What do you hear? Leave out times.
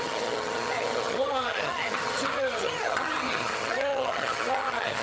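Two vacuum cleaners, a Shark Rotator Lift-Away and a competing upright, running at full suction with a steady high whine.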